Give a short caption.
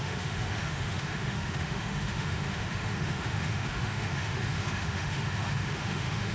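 Claas Arion 440's 4.5-litre four-cylinder diesel engine running steadily as the tractor drives a rotary hay tedder through cut grass.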